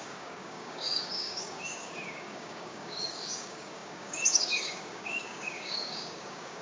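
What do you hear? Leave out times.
Caged zebra finches calling.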